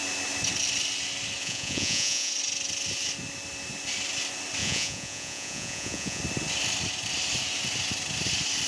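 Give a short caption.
Belt grinder running with a steady motor hum while a knife is pressed against the moving sanding belt in repeated passes.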